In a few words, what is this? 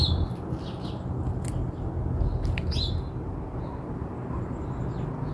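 bird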